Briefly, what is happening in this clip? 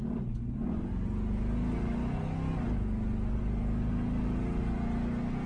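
350 small-block Chevy V8, fed by an Edelbrock 650 cfm AVS2 four-barrel carburetor, accelerating from idle, heard from inside the truck's cab. It stumbles briefly off idle, the carburetor's lean spot.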